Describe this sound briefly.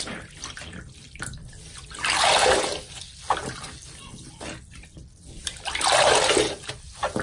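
A large water-soaked sponge being kneaded and squeezed in a basin of water, with small squelches and drips throughout.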